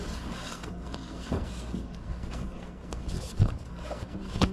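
Cardboard vinyl record jackets being flipped through by hand, sliding against one another and knocking together, with a few sharper knocks about three and a half and four and a half seconds in.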